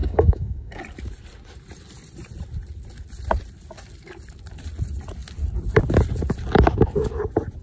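A cast net with its chain weights being handled and shifted on dry ground: soft rustling with a few sharp knocks, the loudest about six and seven seconds in.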